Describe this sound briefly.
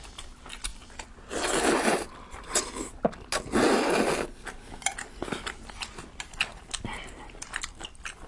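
Close-miked eating of noodles and braised meat.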